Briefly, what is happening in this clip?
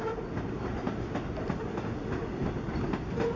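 NYC Subway 1 train's R62A cars running on the elevated steel structure.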